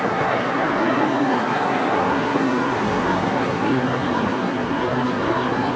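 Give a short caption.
Steady drone of heavy engines over a constant rushing hum.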